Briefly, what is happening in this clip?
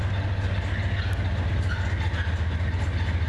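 A multi-chime diesel locomotive horn sounds the grade-crossing pattern, long, long, short, long, over the steady low hum of an idling train.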